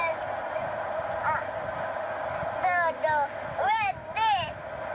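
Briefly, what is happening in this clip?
A man's and a young child's voices inside a car, in short bursts.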